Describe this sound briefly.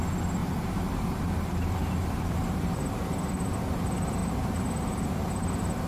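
Steady outdoor ambience by the water: a low rumble and hiss.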